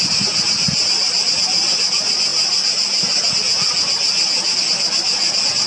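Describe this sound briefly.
A dense chorus of insects shrilling steadily and high-pitched, without a break.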